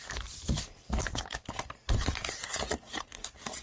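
A sheet of A4 paper rustling and crinkling in the hands as it is folded and creased into a paper airplane's wings, in irregular short crackles, with a thump about two seconds in.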